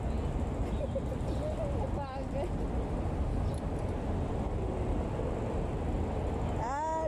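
Steady outdoor city background noise: a low rumble of road traffic with faint voices. A woman's voice comes in clearly near the end.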